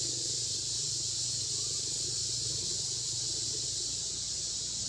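Steady, high-pitched drone of insects in the forest trees, with faint voices of people talking in the background, mostly in the first second.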